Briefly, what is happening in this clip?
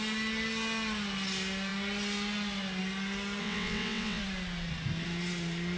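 A small engine or motor running steadily.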